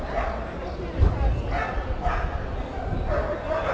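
A dog barking several times in short, fairly high barks among the chatter of a street crowd.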